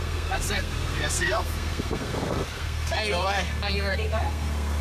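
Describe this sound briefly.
McLaren 720S twin-turbo V8 idling.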